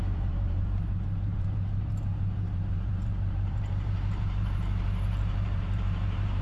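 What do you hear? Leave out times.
Ford 7.3L Powerstroke turbo-diesel V8 running steadily at low speed, heard from inside the cab as a loud, low drone.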